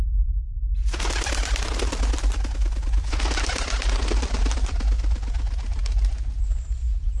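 Pigeons' wings clattering as they take off, in two bursts of rapid flapping about a second and three seconds in, thinning out near the end, over a steady low hum.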